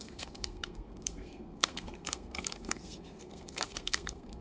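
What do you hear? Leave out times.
Crinkling and irregular sharp crackles of a trading-card pack's wrapper being picked at and pulled by fingers while trying to tear it open, over a steady low hum.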